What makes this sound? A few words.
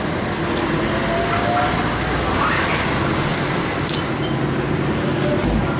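ambient noise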